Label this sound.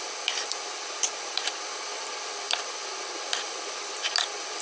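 ladle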